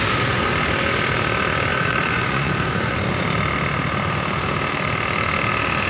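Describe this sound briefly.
Large diesel bus engine idling steadily, with a constant hum and whine.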